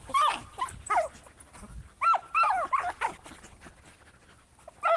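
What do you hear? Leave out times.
A pack of beagles baying on a rabbit's trail.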